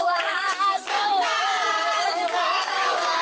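A group of young voices singing together while hands clap in a steady rhythm.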